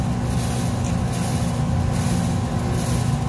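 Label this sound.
metal shutter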